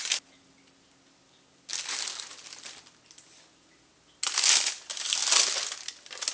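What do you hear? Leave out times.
Packaging being handled: plastic wrapping crinkling and cardboard box flaps and sleeves rustling, in several separate bursts with pauses between.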